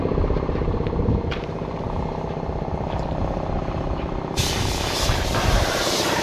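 An engine running steadily at a constant speed. A loud hiss joins in about four and a half seconds in.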